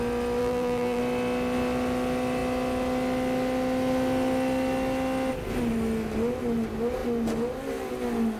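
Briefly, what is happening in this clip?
Chevron B8 race car's engine heard from the cockpit at racing speed.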